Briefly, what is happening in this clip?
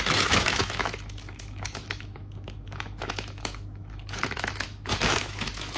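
Clear plastic bags holding plastic model-kit runners crinkling as they are handled, in uneven bursts.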